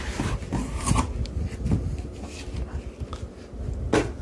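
Cardboard boot box being opened and its contents handled: rustling, scraping and scattered light knocks, with one sharp knock about four seconds in.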